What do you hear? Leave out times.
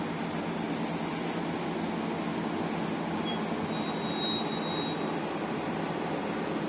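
Hitachi EX1200 hydraulic mining excavator running close by: a steady diesel engine drone with its hydraulics working the arm and bucket, growing slightly louder.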